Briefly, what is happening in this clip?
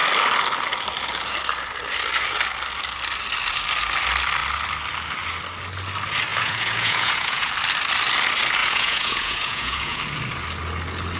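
Battery-powered toy car running along a flexible plastic race track.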